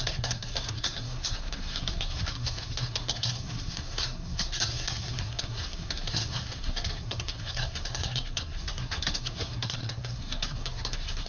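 Typing on a computer keyboard: irregular quick key clicks throughout, over a steady low hum.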